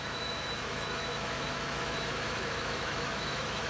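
Fire-rescue machinery running steadily at the scene: an even, loud engine noise with a low hum and a thin, steady high whine over it.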